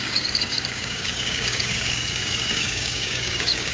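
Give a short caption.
Motorized Thomas & Friends toy train running round a plastic track loop.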